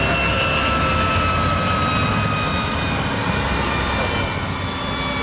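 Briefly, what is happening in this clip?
Eurocopter MH-65 Dolphin helicopter hovering low before touchdown: the main-rotor beat under the whine of its twin turbine engines. The whine slowly falls in pitch.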